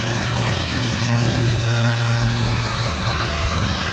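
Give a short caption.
Propeller aircraft at take-off power: the Cri-Cri micro plane's two small two-stroke engines and the Nord 3202's piston engine.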